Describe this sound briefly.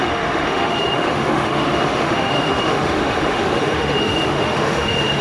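PZL-Świdnik W-3A Sokół helicopter flying, its twin turboshaft engines and rotor giving a steady loud roar with a high turbine whine.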